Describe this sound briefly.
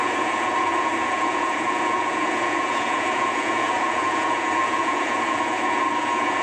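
Soybean grinder of a small automatic soymilk machine running as soaked soybeans are fed in with water.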